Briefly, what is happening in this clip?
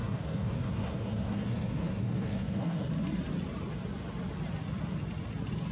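Steady outdoor background noise.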